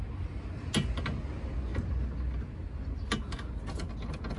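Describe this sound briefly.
Scattered light clicks and taps as the new AC pressure sensor is turned a little further by hand on its AC line.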